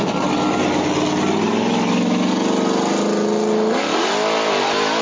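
Pro2 off-road super-truck's LSX-based V8 accelerating away, its pitch climbing steadily for about three and a half seconds, then dipping briefly and rising again near the end.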